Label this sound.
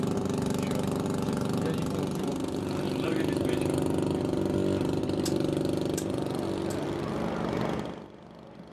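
engine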